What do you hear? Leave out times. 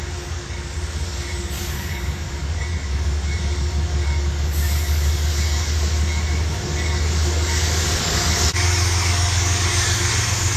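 A train passing close by.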